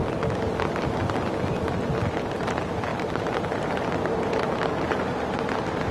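Steady rain falling, with many scattered drops ticking on surfaces.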